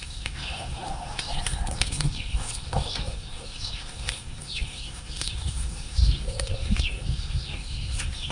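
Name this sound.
rooster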